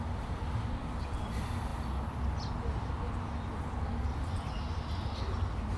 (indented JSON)
{
  "title": "Palace Pier Ct, Etobicoke, ON, Canada - Seagulls and Bikes Underneath Humber Bridge",
  "date": "2020-06-07 10:34:00",
  "description": "Recorded in the daytime under the bridge aiming at the water, mostly sounds of birds and wildlife along with the nearby highway. A few bikes, boats, and sea-doos passing by.\nRecorded on a Zoom H2N",
  "latitude": "43.63",
  "longitude": "-79.47",
  "altitude": "73",
  "timezone": "America/Toronto"
}